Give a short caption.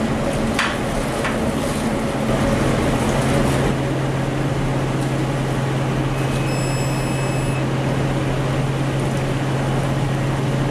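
Steady drone of a research ship's engines and deck machinery.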